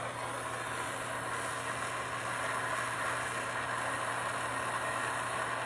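Hand-held gas plumbing torch burning with a steady hiss-roar as its flame heats a copper pipe joint for soldering.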